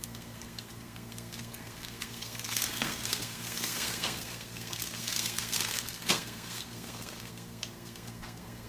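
Gloved hands massaging oiled skin: scattered soft rubbing and crinkling sounds of the gloves and table covering, over a steady low hum, with one sharper click about six seconds in.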